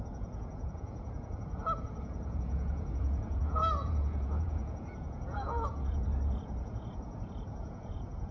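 A goose honking three times, about two seconds apart, each call a short nasal honk falling in pitch, over a low rumble that swells in the middle.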